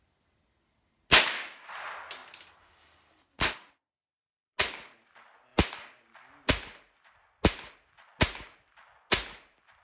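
Eight single shots from an AR-style semi-automatic rifle. After a pause of over a second, two shots come about two seconds apart, then six more at a steady pace of about one a second. Each shot is loud and sharp, with a short echoing tail.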